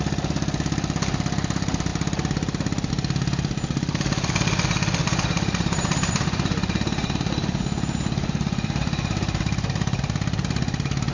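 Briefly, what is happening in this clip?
Small DC hobby motor of a miniature water pump running steadily, turning a rubber-band belt drive.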